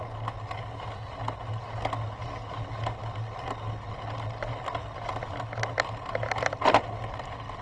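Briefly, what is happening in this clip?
Cyclocross bike ridden at race pace, heard from onboard: a continuous rattle and rumble of tyres and drivetrain over bumpy grass, with sharp knocks from bumps and chain slap a few times.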